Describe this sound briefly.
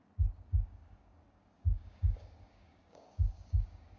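Heartbeat in the soundtrack.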